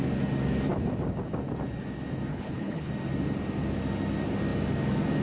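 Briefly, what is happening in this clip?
A passenger shuttle boat's engine running steadily under way, a constant low drone with noise from the moving boat.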